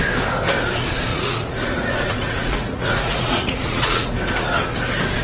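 Hard, labored breathing of two people doing bodyweight squats, winded late in a long high-repetition workout, with repeated noisy breaths in and out. A couple of low thumps come in the first half-second.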